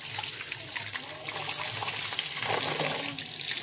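Water jetting from a garden hose into a plastic koi-pond filter chamber, splashing steadily on the filter mat and chamber walls as the chamber is rinsed clean.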